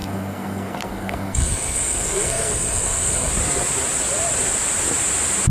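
A steady high-pitched insect buzz with a few faint low bird calls starts abruptly about one and a half seconds in, after a low hum. Near the end it cuts off sharply into a loud low rumble.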